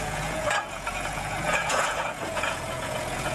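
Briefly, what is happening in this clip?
Massey Ferguson 5475 tractor's diesel engine running under load as it pulls a reversible plough through the soil, with a wavering engine note over a haze of mechanical noise.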